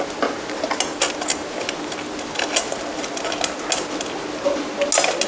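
A kitten eating dry dog food from a stainless steel dog bowl: faint, irregular clicks and crunches, the loudest about four and a half seconds in.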